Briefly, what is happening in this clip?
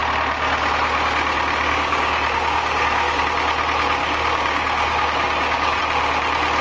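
1967 Farmall 504's four-cylinder diesel engine idling steadily.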